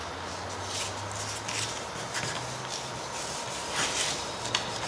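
Soft rustles and light scrapes of a paper towel being handled and wiped across a painted aircraft engine cowling, a few brief strokes over a low steady hum.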